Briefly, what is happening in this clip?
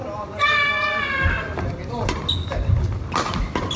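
A badminton doubles rally in a large, echoing hall: several sharp racket-on-shuttlecock hits and footfalls on the wooden floor.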